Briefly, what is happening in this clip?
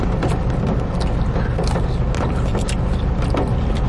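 Close-up eating of a breaded fried chicken strip: chewing with scattered sharp crunches, over the steady low hum of a car.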